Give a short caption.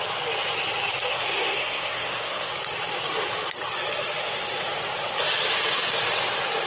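Steady outdoor background noise, an even hiss without any clear animal calls.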